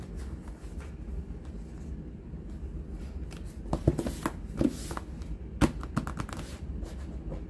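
Cardboard album packaging and photocards being handled on a table: papery slides and rustles with sharp taps and clicks as the pieces are picked up and set down, including a quick run of clicks about five and a half seconds in.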